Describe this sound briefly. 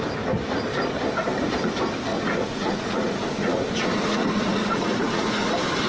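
BR Standard Class 9F steam locomotive approaching with its train, steam hissing, with irregular clanks and knocks from the wheels and motion, getting a little louder as it comes closer.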